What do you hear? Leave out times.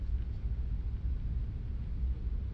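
Steady low rumble of an airliner's engines and airflow, heard inside the cabin on approach to landing.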